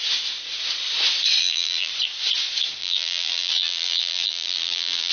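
Newborn kittens mewing in a run of short, high, thin squeaks, several a second, one held a little longer about a second in.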